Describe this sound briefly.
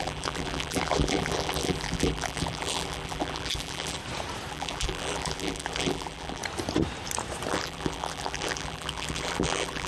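Two dogs eating from wooden bowls, recorded close up: irregular sharp crunches, chewing and clicks, several of them loud and sudden.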